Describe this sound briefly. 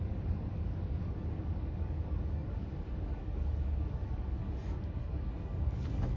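Steady low rumble of a vehicle driving.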